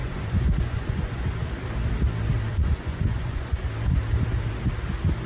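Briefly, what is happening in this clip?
A steady low hum with many irregular soft low thumps.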